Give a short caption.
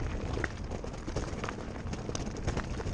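Mountain bike riding fast down a rocky dirt trail: tyres crunching over loose stones, with the bike rattling and clattering in many small, irregular knocks over a continuous noisy rush.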